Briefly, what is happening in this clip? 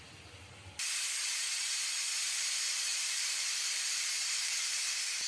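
Stovetop pressure cooker whistling.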